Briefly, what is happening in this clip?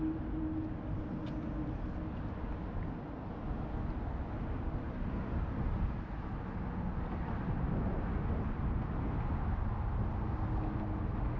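Road traffic passing close by.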